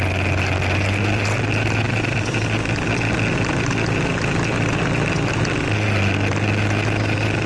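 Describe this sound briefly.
Moped scooter engine running under way, its hum rising and falling in pitch several times as the throttle is opened and eased off, over steady rushing wind and road noise.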